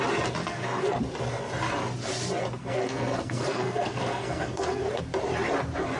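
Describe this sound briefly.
A spatula stirring thick, chunky tomato sauce in a large metal pot, with repeated scrapes against the pot's sides and bottom.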